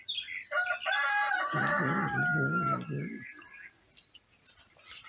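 A chicken gives one drawn-out call, starting about a second in and lasting some two and a half seconds, with a wavering pitch.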